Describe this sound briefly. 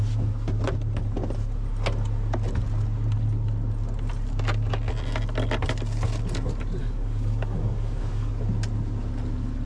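Boat's outboard engine running with a steady low hum, with scattered clicks and knocks of handling on the deck.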